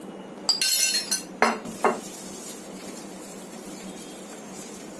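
Metal spoon clinking and knocking against a stainless steel bowl as flour is stirred into milk for batter: a quick run of clinks about a second in, then two single knocks.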